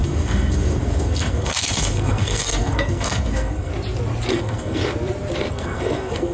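Eating sounds: chewing and crunching a crisp kerupuk cracker, with one loud crunch about one and a half seconds in and smaller ones just after. Then lighter clicks as fingers pick through rice on a plate.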